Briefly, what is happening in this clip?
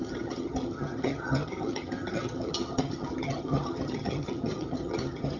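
Light, irregular clicks and taps of a utensil and eggs against a mixing bowl as two eggs are added to banana cupcake batter.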